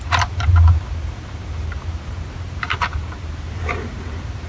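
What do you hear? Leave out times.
Small plastic toy pieces clicking and tapping as they are handled. The light clicks come irregularly in small clusters, over a faint steady low hum.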